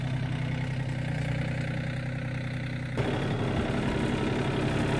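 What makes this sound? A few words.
tractor engine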